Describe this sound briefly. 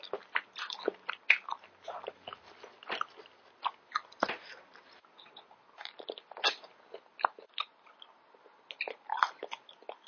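A person biting and chewing pan-fried dumplings and spicy stir-fried noodles, with many short, irregular wet mouth clicks and smacks.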